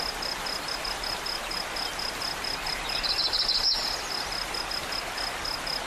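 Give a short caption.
An insect, cricket-like, chirping in a steady, fast, even pulse on one high note.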